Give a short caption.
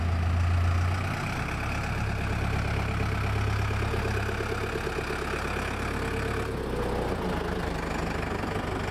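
Farm tractor's diesel engine running as it pulls a loaded-down tipping trailer away and drives past, with a steady low drone that shifts in pitch a few times as it moves off.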